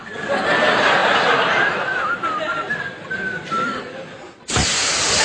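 Live audience laughing, then breaking into a sudden, louder wave of laughter about four and a half seconds in.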